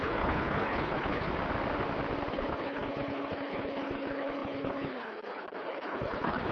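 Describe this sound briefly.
E-flite P-51 Mustang RC plane in flight, heard from the onboard camera: a steady rush of wind over the microphone with the electric motor's high, steady whine.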